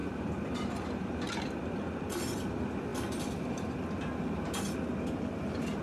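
Ceramic plates, bowls and metal cutlery clinking together as dirty dishes are handled in a plastic tub: several sharp clinks, the loudest about two and a half seconds in and near five seconds. Under them runs a steady low background rumble.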